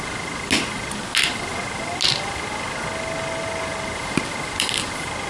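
A few sharp clicks spread over a few seconds, the loudest about half a second in, from small side cutters snipping the ends of thin stranded wires. A faint steady high whine runs underneath.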